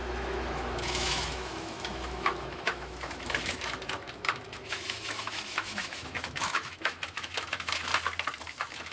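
Pigeons pecking grain at a metal trough feeder: a dense run of quick small clicks and taps that starts about two and a half seconds in and keeps going. A brief rushing noise comes about a second in.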